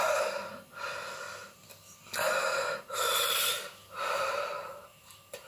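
A man breathing hard through his open mouth in a run of sharp gasps, about one breath a second, reacting to the burn of a whole super-hot 7 Pot Douglah chilli he has just eaten.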